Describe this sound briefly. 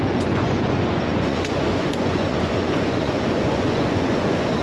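Steady rush of ocean surf breaking, with a few sharp pops from a wood campfire crackling.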